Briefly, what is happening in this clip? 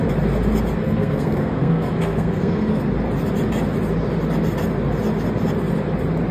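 Felt-tip pen scratching across paper in short strokes as cursive words are written by hand, over a steady low background hum.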